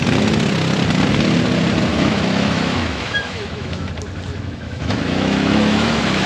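ATV engine revving in surges as the quad churns through a muddy, water-filled creek bed, its wheels throwing mud and water. The revs ease off about three seconds in and pick up again about two seconds later.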